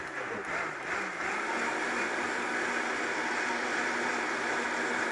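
Vitamix countertop blender running at speed, its motor whirring and the liquid brine churning in the jar. It starts at once, runs steadily, and begins to wind down right at the end as it is switched off.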